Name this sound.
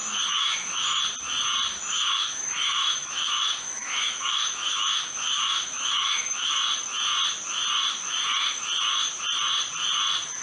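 frog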